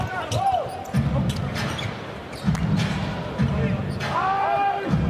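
A basketball being dribbled on a hardwood arena court: scattered sharp bounces over steady crowd noise, with a few short pitched squeaks about two-thirds of the way through.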